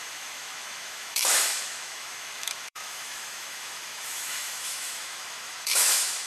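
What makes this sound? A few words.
air rifle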